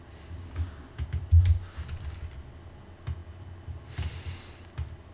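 Scattered computer mouse clicks, single sharp ticks a second or so apart, with a soft breath near the microphone about three and a half seconds in.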